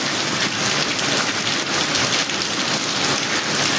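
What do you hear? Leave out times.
Heavy rain falling steadily, splashing into puddles on a wet paved yard: an even, unbroken hiss of rain.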